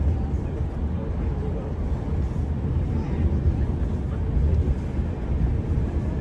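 Steady low rumble of a bus in motion, engine and road noise heard from inside the passenger cabin.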